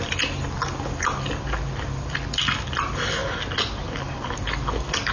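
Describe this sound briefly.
Close-miked eating of braised snails in sauce: sucking the meat from the shells and chewing, with many short wet clicks and smacks of the mouth scattered throughout, over a low steady hum.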